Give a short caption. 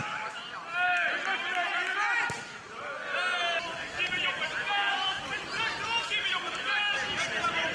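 Pitch-side sound of an amateur football match: players' voices shouting and calling across the field.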